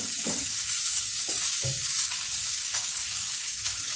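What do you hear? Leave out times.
A steady high hiss, the loudest sound, with scattered light taps of a knife on a plastic cutting board as a whole fish is cut.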